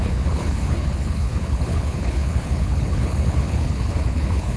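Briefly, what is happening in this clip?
Freight train of hopper cars rolling past: a steady low rumble of wheels on rail.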